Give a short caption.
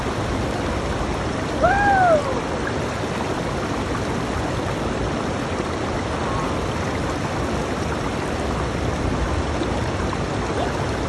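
River water rushing steadily over rocks through a small whitewater cascade.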